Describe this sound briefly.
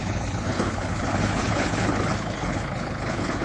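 Mahindra tractor diesel engines running steadily under load while pulling small round balers through paddy straw, with the balers' pickup and chamber machinery working.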